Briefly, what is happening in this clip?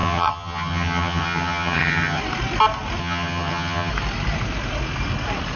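Ambulances rolling slowly past with engines running, sounding held warning tones from horn or siren several times.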